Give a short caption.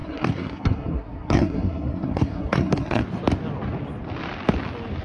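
Fireworks display.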